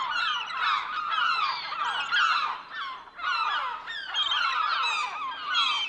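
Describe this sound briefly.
A large flock of gulls calling continuously, many harsh cries overlapping with no break.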